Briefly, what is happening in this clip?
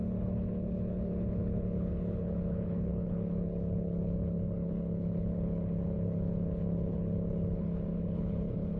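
Yamaha MT-07's parallel-twin engine running through an aftermarket M4 exhaust under way.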